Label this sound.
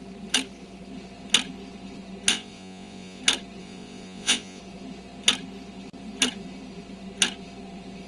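clock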